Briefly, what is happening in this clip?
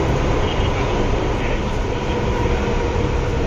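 Cabin running noise of a Hong Kong MTR Island Line M-Train (Metro-Cammell electric multiple unit) in a tunnel: a steady, loud rumble of wheels on rail and traction equipment.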